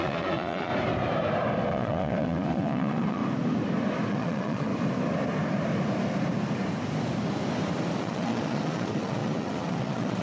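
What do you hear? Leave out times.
Jet noise from U.S. Air Force Thunderbirds F-16 fighters in flight.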